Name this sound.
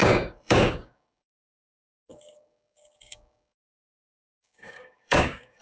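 hammer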